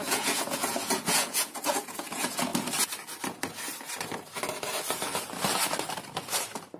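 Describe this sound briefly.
Thin XPS (Depron) foam sheet being handled by hand.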